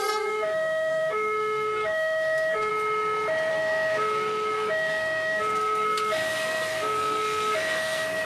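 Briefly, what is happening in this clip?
Railway level-crossing warning alarm sounding a steady high-low two-tone chime over and over while the barrier is down.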